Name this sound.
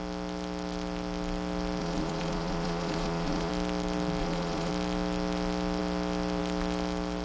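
drone hum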